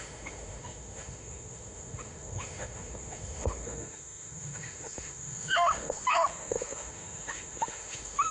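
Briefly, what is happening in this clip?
Beagles baying on a rabbit's trail.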